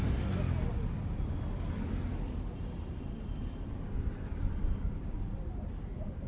Awolowo Rd Ikoyi, Lagos - Awolowo Rd Ikoyi (LagosSoundscape)
Lagos, Nigeria, 6 May 2009